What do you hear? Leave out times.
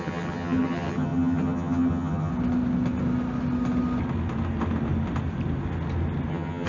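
Steady low hum and rumble of a Skyrail Rainforest Cableway gondola cabin riding along its cable.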